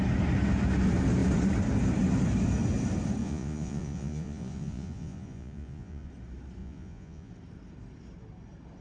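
Colas Rail Freight Class 56 diesel locomotive passing through, its engine drone and rumble loudest in the first two or three seconds, then fading steadily as it heads away.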